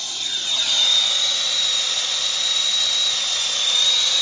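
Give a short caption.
Air-acetylene torch (Turbo Torch on a B-tank) burning with a steady hiss while it heats a copper fitting for soldering. A thin high whistle holds throughout, and the hiss slowly wavers in tone.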